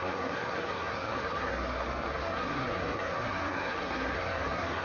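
Cincinnati Cinova 80 vertical milling machine running under power: a steady gear-driven whine of several even tones, joined by a deeper rumble a little under two seconds in.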